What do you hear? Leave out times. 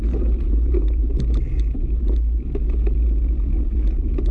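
Mountain bike riding over a dirt trail: a loud steady rumble of wind buffeting the camera microphone and tyres rolling on sand, with frequent small rattles and knocks from bumps.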